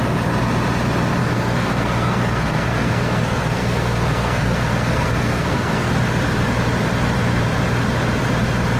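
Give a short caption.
Cessna 182's piston engine and propeller running steadily in flight, heard from inside the cabin.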